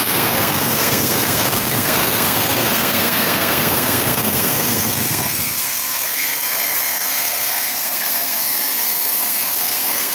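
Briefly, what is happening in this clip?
Everlast Power Plasma 82i plasma torch cutting half-inch steel plate: a loud, steady hissing arc.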